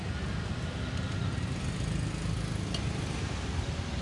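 Steady low rumble of street traffic, with a few faint metal clicks as a spatula works baked pukis cakes out of a cast-iron mold.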